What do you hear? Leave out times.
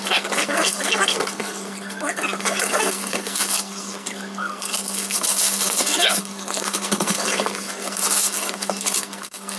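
Small hands scratching, peeling and tearing at a present's wrapping paper and tape: irregular rustles, scrapes and small crinkles, over a faint steady hum.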